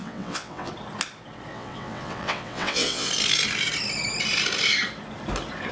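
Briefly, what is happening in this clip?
Male toco toucan making hormonal nesting calls: a scatter of sharp clicks.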